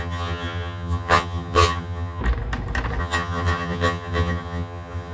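Small ticks and clicks of a Phillips screwdriver turning a screw into the plastic body of a 3DR Solo drone, with two sharper clicks close together about one and a half seconds in.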